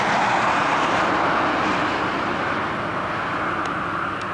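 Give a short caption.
Vehicles passing on the road.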